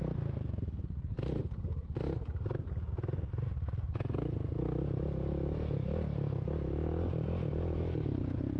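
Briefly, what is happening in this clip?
Honda sport quad's engine under throttle during a wheelie. It opens with a run of clattering knocks and thumps.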